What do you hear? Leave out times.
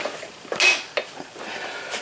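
A few sharp metallic clicks and short rattles from a faulty electric scooter horn being worked on. The horn will not honk and only clicks, a sign that its diaphragm adjustment is off.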